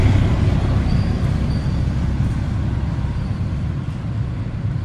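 A passing motor vehicle: a low rumble that is loudest at first and dies down gradually as it moves away.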